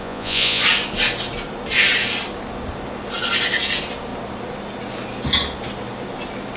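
Hands rubbing and crumbling a dry, shaggy flour-and-egg pasta dough against a stainless steel counter, a soft gritty rustle in three short bouts. A single sharp knock comes about five seconds in.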